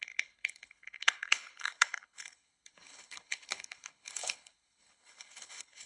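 Thin plastic gloves and paper and plastic first-aid packaging crinkling and crackling as they are handled, in irregular bursts of crisp crackles with short pauses between them.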